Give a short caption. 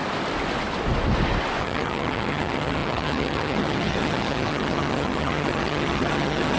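Whitewater rapids rushing loudly and steadily around a kayak, heard from right on the boat, with a few low thumps against the microphone.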